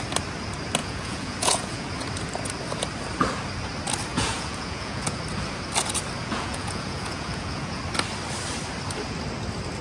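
Sal leaves crackling and rustling as a large leaf plate is handled, scattered short clicks over a steady background hiss.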